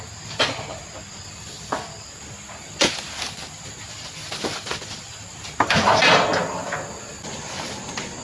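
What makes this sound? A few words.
fruit bunches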